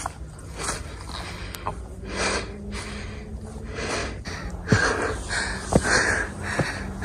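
A person breathing hard, in puffs about once a second, while climbing a steep forest trail on foot, with a few footsteps on the dirt and log steps. The heavy breathing is from the uphill climb.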